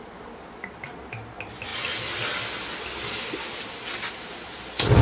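Clear liquid poured from a glass over a salt-crusted chicken and spread over the crust by hand, with a few small drips and then a steady wet splashing and rubbing. A short loud thump comes near the end.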